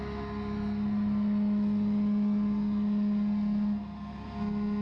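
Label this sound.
electric guitar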